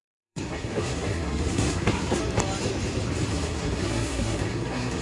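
Moving passenger train heard from on board: a steady low rumble of wheels on rails with scattered clicks and clatter. The sound cuts in abruptly about half a second in, after dead silence.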